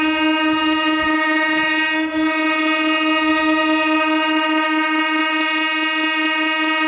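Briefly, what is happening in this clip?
Eastern Railway EMU local train sounding its horn in one long unbroken blast as it comes round the curve.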